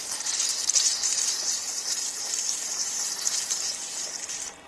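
Compressed air and water hissing and sputtering out of an open RV low-point drain line, driven by a Lippert Floë drain-down system's small 12-volt compressor. The hiss fades slowly, then cuts off suddenly near the end, with a faint steady hum underneath.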